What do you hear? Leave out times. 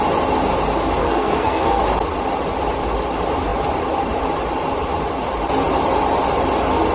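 Steady rushing background noise, even and unbroken throughout.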